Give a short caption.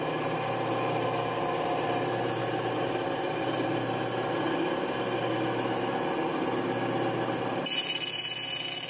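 Benchtop band saw running with its blade cutting thin lite plywood.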